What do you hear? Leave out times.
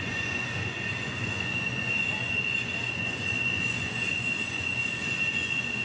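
Double-stack intermodal freight train rolling past on a sharp curve, its steel wheels squealing in a steady, high-pitched screech over the rumble of the cars.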